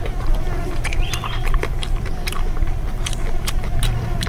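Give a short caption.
A person chewing, with frequent small clicks of mouth and food.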